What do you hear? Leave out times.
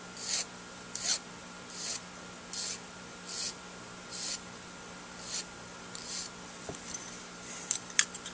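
Needle file rasping on the tip rail of a metal Dukoff D9 saxophone mouthpiece, thinning the rail from the outside.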